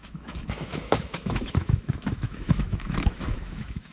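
Cattle hooves moving over dry, sandy corral ground: a run of irregular knocks and dull thuds, a little busier from about a second in.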